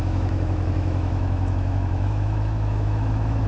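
Honda CBF600's inline-four engine running steadily at low revs, with a slight change in its tone about two seconds in.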